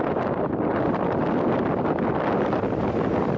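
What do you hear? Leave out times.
Strong mountain wind blowing across the camera microphone: a loud, steady rushing noise that flutters slightly with the gusts.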